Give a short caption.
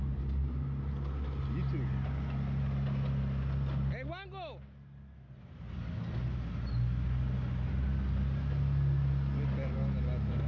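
Diesel engine of heavy grading equipment running up close, its pitch shifting as the machine works.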